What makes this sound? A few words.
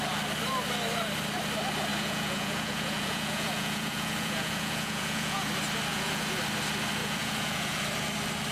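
engine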